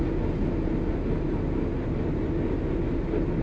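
Uerdinger VT98 railbus's underfloor diesel engines idling steadily while the railcar stands at a station.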